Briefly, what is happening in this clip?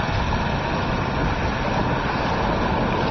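Motorboat engine running steadily, mixed with wind on the microphone and water rushing past the hull.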